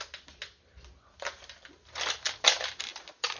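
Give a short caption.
Handling noise close to the microphone: a run of irregular clicks and short rustles, bunched together.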